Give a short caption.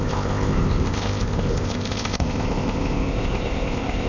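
A small fishing boat's engine running steadily at an even pitch, with a few brief noisy bursts over it.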